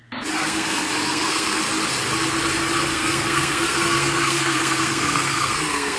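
Toyota Land Cruiser 80 series engine revving hard and held at high revs while its wheels spin in deep mud, the vehicle bogged. The engine starts abruptly about half a second in, and the revs fall away near the end.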